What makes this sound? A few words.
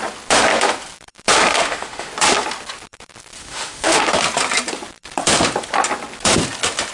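plastic smashing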